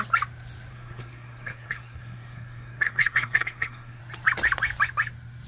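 Young white domestic ducks calling with short, quick quacks, a few single notes and then quick runs of several notes about three seconds in and again near five seconds, over a steady low hum.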